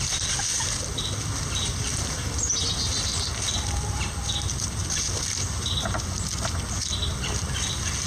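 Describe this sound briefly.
Bantam chickens calling in a few drawn-out, wavering, falling notes, with scattered light clicks and rustles.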